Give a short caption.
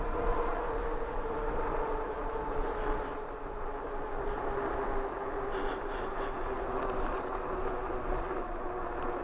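Himiway Zebra fat-tyre e-bike in motion: a steady hum from its rear hub motor and fat tyres, slowly falling in pitch, over a constant rush of wind noise.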